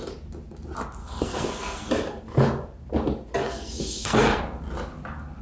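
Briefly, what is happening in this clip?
Handling of motherboard packaging: an anti-static plastic bag crinkling and rustling as the board is lifted from its cardboard box and slid out of the bag, with scattered knocks and thumps of the board and box.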